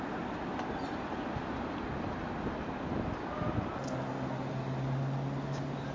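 Steady outdoor background rumble, like distant traffic. About four seconds in, a steady low hum joins it.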